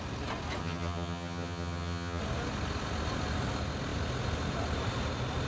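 John Deere 6195M tractor's six-cylinder diesel engine running with a steady low hum while its front and rear mowers are lifted. A few faint clicks come about half a second in.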